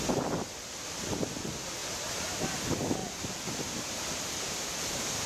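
A large waterfall in heavy flood: a loud, steady rush of falling water, with irregular gusts of spray-laden wind buffeting the microphone.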